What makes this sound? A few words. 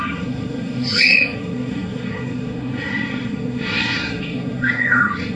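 parrot chick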